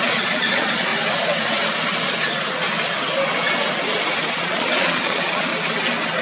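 A steady low engine hum under an even background noise, with no distinct calls or knocks.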